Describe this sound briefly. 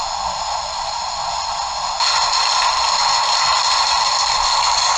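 Dapol water tower's sound module playing a recorded rush of water through its small built-in speaker: a steady, thin hiss with no bass.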